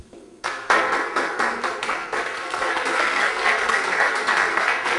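Audience applauding, starting suddenly about half a second in and continuing as dense, even clapping.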